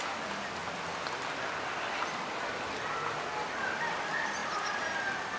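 Steady outdoor background hiss with no distinct events, and a few faint high chirps around three and a half to four and a half seconds in.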